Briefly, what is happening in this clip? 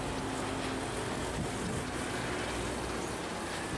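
Diesel engine of a Mercedes-Benz Axor box truck pulling away and driving past.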